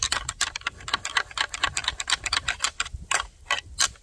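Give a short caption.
A pair of deer antlers rattled together as a buck call.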